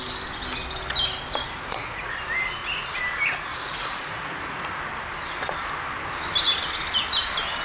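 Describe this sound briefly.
Wild birds chirping and calling over a steady background hiss.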